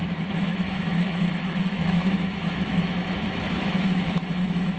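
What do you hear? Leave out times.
Steady wind rush and road vibration picked up by a handlebar-mounted action camera on a road bike at race speed, with a constant low hum underneath.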